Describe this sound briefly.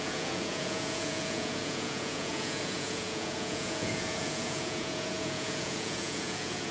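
Steady rushing hiss during TIG welding of a 2-inch stainless steel pipe in the 6G position, with a faint thin tone that comes and goes.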